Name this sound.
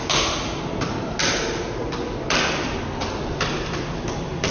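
knocks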